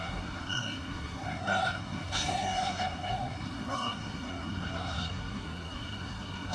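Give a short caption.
Crawler crane's diesel engine running steadily while it holds a concrete bridge beam in the air.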